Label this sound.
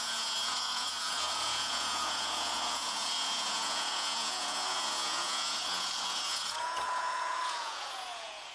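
angle grinder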